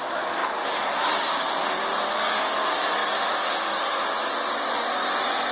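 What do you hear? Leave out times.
Several Pure Stock race cars running at speed around a short oval track, their engines blending into a steady, continuous race noise.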